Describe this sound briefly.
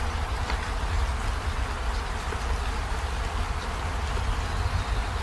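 A steady, even hiss like rain, with a low rumble underneath and no change in level.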